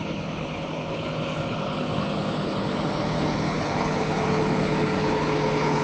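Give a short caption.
A boat motor running steadily.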